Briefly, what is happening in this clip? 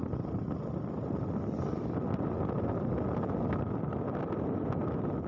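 Steady wind rushing over the phone's microphone while riding a two-wheeler, with the engine running underneath.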